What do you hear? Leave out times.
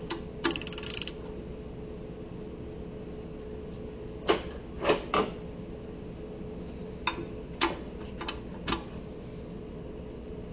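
Click-type torque wrench and socket on the exhaust manifold-to-pipe flange bolts of a Jeep's 3.8L V6, checking them at 30 foot-pounds. The sound is scattered sharp clicks and metal clinks in a few bunches with long gaps between, over a steady faint hum.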